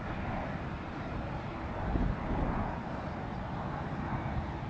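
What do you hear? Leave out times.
Bell Boeing MV-22 Osprey tiltrotor in flight, its two proprotors and turboshaft engines giving a steady low rumble.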